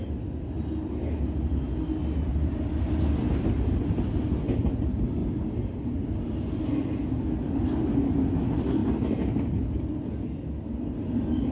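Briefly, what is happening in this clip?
Freight train approaching with a steady diesel locomotive drone.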